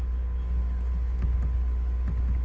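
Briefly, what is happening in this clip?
Steady low electrical hum with a thin steady tone above it, and a few faint clicks of a computer mouse.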